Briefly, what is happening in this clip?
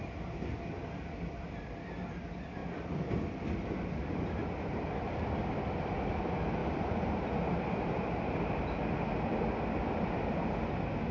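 Toei 10-000 series electric train running along the track, heard from inside the driver's cab.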